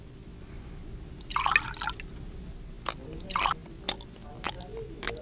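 Water poured from a small metal vessel over hands, splashing into a steel bowl in two short pours, with a few faint clicks of metalware.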